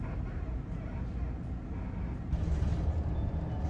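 Inside a moving city bus: steady low engine and road rumble, growing louder with a steady engine hum about two and a half seconds in.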